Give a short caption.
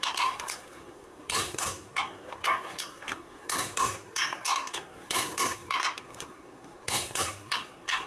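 Ratcheting socket wrench clicking in short runs, with metal clinks, as the flex plate bolts are tightened and torqued to 75–85 ft-lb.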